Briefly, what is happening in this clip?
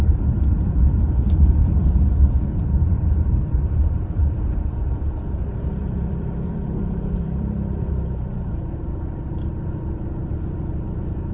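Car driving.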